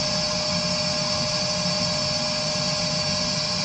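Burnham Alpine gas condensing boiler running just after ignition: its combustion blower and burner make a steady rushing hum with a constant mid-pitched whine, firing at a low rate.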